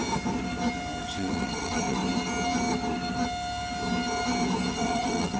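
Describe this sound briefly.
Cerec MC X dental milling unit milling a new tooth from a block.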